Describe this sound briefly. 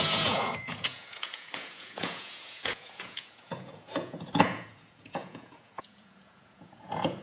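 Cordless drill driving the mounting screws of a 240-volt receptacle into its metal wall box: two runs of steady motor whine.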